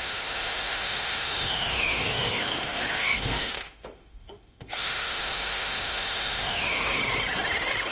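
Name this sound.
power drill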